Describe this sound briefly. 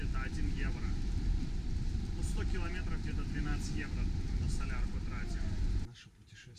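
Steady low road and engine rumble inside the cab of a Pilote G740 motorhome cruising at motorway speed.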